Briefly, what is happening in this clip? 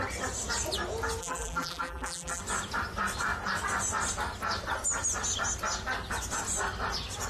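Small songbirds, house sparrows and greenfinches at a seed feeder, chirping and twittering in many short high calls, with domestic hens clucking in the background.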